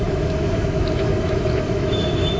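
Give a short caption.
Steady outdoor street noise, a low rumble of passing traffic.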